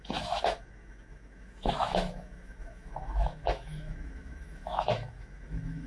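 Instant cup ramen noodles being stirred and lifted with a fork through thick spicy sauce: four short wet squelching smacks about a second and a half apart.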